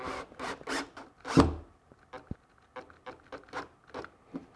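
Cordless drill/driver running briefly at low speed as it finishes driving a screw into the boat's fiberglass. It is followed by a run of short scrapes and rattles, then faint ticks, as the plastic deck-light fixture and its screw are handled.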